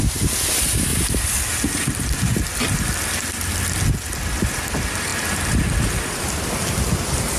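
Wind buffeting the microphone in gusts, the loudest sound throughout, with a small SUV driving in slowly and coming to a stop underneath it.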